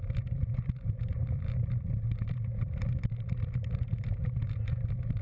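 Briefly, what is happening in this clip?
A vehicle on the move: a steady, unbroken low rumble of engine and travel noise that holds at the same level throughout.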